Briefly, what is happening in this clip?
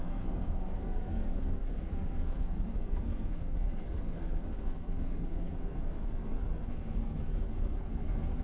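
2017 BMW M240i's turbocharged 3.0-litre inline-six running under acceleration.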